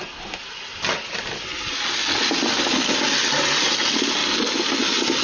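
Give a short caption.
Diced carrots, celery and onions sizzling in oil in a stainless steel stockpot while being stirred with a plastic spoon.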